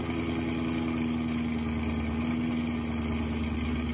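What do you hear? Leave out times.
Chevrolet Camaro engine idling through its quad exhaust just after a cold start.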